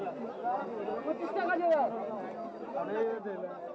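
Several people talking at once in indistinct chatter, with voices overlapping throughout.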